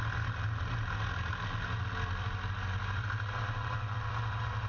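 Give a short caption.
Racing kart's two-stroke engine at full race pace, heard onboard: a loud, continuous engine note that drops and climbs in pitch several times as the kart brakes and accelerates through the corners.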